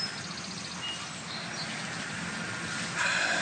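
Outdoor rural ambience with a steady low background and a few short, high bird chirps and trills, then a louder, steady hiss that comes in suddenly about two and a half seconds in.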